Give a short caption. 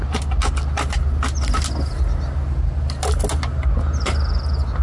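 Steel shovel scraping into stony dirt and dumping loads into a metal wheelbarrow.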